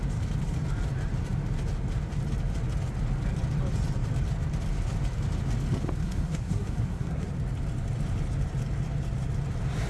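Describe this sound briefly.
Steady road noise from inside a moving car's cabin: engine and tyres running at a constant cruising speed, a loud, even low rumble.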